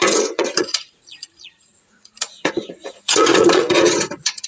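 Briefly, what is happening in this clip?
17 mm spanner clinking and rattling on a motorcycle engine's oil drain bolt as it is worked loose. It comes in three bursts of short metallic clicks.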